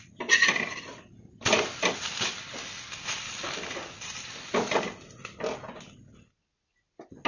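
Metal perforated spatula pressing and scraping a banana-leaf-wrapped pitha on a flat iron tawa, a string of separate scrapes and clinks of metal on the pan.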